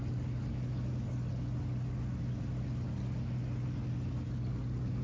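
A boat engine running steadily: a loud, even drone with a low hum and a constant hiss over it, not changing in pitch.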